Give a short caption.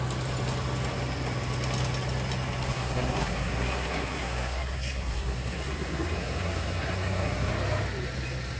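Heavy diesel engine of construction machinery running steadily, its note dipping and rising now and then.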